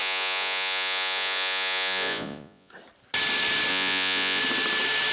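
Power drill running at steady speed, boring a hole through a clear plastic box wall, with a high steady whine. Two runs: the first winds down about two seconds in, and the second starts about a second later and cuts off suddenly.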